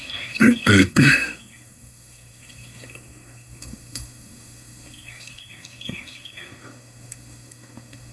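A man clears his throat with three quick coughs about a second in. Faint high chirps follow over a steady low hum.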